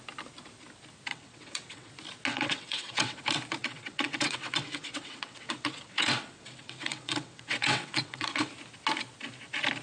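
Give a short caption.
Irregular clicks, taps and scrapes of a metal-caged hard drive being worked into a Sony Vaio VGN-N38E laptop's drive bay, fitted under the lifted motherboard edge onto its SATA connector.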